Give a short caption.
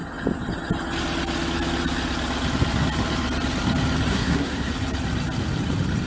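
International 446 V8 engine of a grain truck running.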